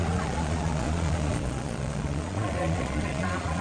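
Outdoor crowd ambience: scattered voices over a steady low rumble.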